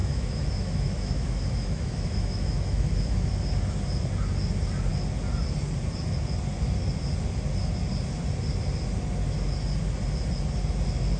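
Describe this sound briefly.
Insects chirring steadily in a high, pulsing drone over a low outdoor rumble.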